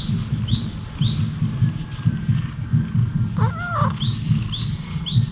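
Tabby cat purring close to the microphone as it is stroked under the chin: a steady, pulsing low rumble. Over it, a small bird chirps again and again, and a short arched call sounds just before three and a half seconds in.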